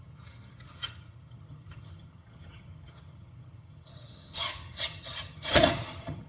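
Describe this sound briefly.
A cordless drill driving screws in short runs, among sharp knocks and clunks from the metal filter assembly being handled.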